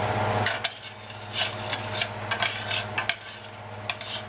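Garlic, butter and bacon grease sizzling in a stainless steel pan while metal tongs stir it, clicking and scraping against the pan several times. A steady hum cuts off under a second in.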